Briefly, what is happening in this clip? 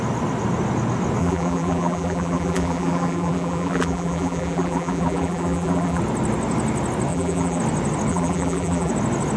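Steady night-time city background of distant traffic hum.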